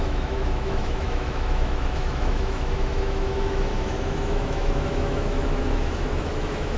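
Heuliez GX 317 GNV city bus's natural-gas engine running at steady revs, a low rumble with a steady hum.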